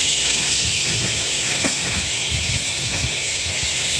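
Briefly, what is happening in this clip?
A steady, high-pitched insect chorus, with low, irregular thumps and scuffs of footsteps on a dirt path.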